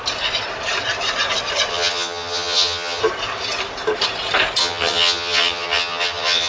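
Wire whisk stirring flour and butter in a stainless steel saucepan, a steady scraping with light clinks of the wires against the pan, a few sharper clinks a little past the middle: a roux being worked together.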